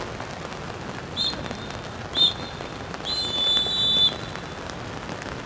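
Referee's whistle blown three times, two short blasts and then a longer one: the full-time signal ending the football match.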